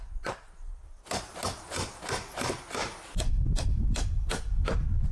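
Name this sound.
knocking on wood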